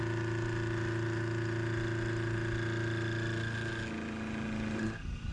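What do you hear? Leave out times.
Vertical milling machine running.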